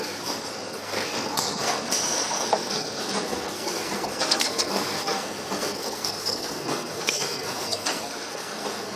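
Automatic flux-and-soldering machine for transformers running: a steady mechanical clatter with frequent clicks and clinks from its moving parts.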